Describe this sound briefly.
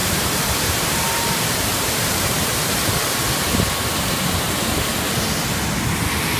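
Man-made waterfall cascading over artificial rockwork into a pool: a steady, even rush of falling water.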